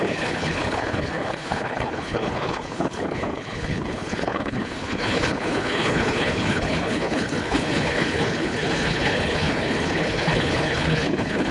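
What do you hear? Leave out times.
Freight cars of a long train rolling past close by: a loud, steady rumble of steel wheels on rail, with many sharp clacks as the wheels cross rail joints.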